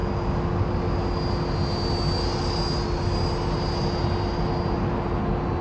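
Electric RC helicopter flying overhead, its motor and rotor giving a high-pitched whine that grows louder in the middle as it passes nearer, then eases off, over a steady low rumble.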